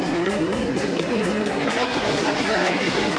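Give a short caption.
Roller coaster train rattling and clattering along its track, heard from a seat on board: a loud, steady rumble.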